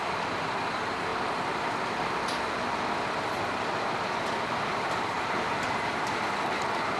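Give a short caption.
Diesel railcar express train running along the line: a steady rolling and running noise.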